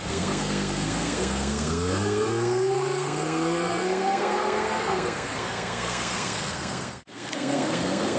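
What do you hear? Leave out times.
A run of separate supercar clips, each with an engine accelerating hard and its pitch climbing steeply.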